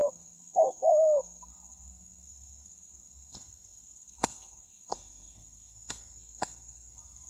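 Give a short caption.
Two spotted doves fighting, their wings flapping and clapping in irregular bursts.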